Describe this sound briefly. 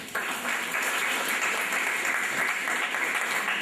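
Audience applauding.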